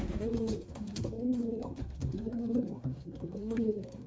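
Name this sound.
pigeon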